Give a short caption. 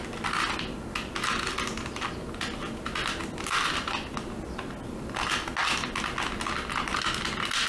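2x2 Rubik's Cube being turned by hand through a sticker-swap algorithm: irregular runs of quick plastic clicks and clacks as the layers turn, with short pauses between runs.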